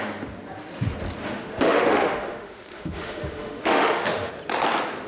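A series of sharp pops from pitched baseballs smacking into catchers' mitts, each echoing in a large hall, the loudest about one and a half seconds in.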